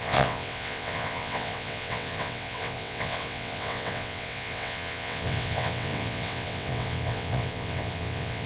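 Cabbage sizzling in a frying pan on high heat as it is stirred, the utensil scraping the pan, with a brief louder scrape just at the start. A low steady hum comes in about halfway through.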